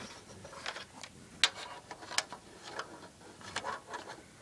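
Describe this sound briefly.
Scattered sharp clicks and light rustling from fingers handling stranded speaker wire and the screw-post antenna terminals on the back of a stereo receiver.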